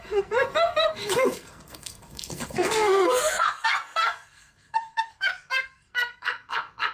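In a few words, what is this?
laughter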